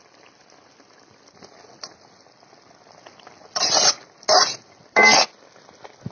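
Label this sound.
simmering curry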